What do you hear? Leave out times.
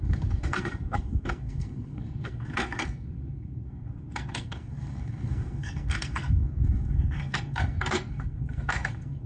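Irregular metallic clicks and clatters from a manual wheelchair's frame being handled, over a steady low hum.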